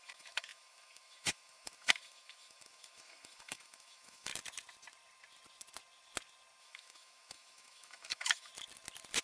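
Scattered clicks and knocks of electric-skateboard hardware being handled: a hub motor and truck picked up and fitted together on a workbench. The two loudest are sharp knocks about one and a half seconds in.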